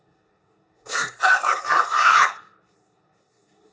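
A man's loud, high-pitched laugh in several quick, cracking bursts, starting about a second in and lasting about a second and a half.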